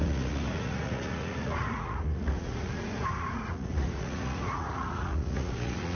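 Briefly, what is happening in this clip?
Dodge Ram 2500 pickup's engine running hard while its rear tires spin and squeal in a burnout.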